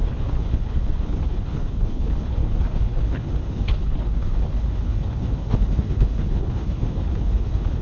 Montreal: 4500 Ch. Queen Mary - 4500 Ch. Queen Mary
equipment used: Olympus LS-10 w/ Soundman OKM II Binaural Mic
Late night recording on Queen Mary across from the Hôpital des Anciens Combattant...lots of wind and small sounds contrasted by the seldom sounds of motor vehicles.
Montreal, QC, Canada